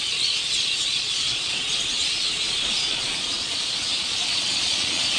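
Dense chorus of a large flock of birds calling all at once: a steady, high-pitched chatter of many overlapping chirps.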